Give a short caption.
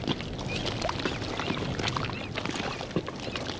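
Wet mud squelching and slapping in many irregular short sounds as people crawl and wallow through thick mud.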